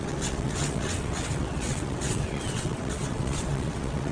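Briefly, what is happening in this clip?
Sharpie marker drawing on a paper flip-chart pad.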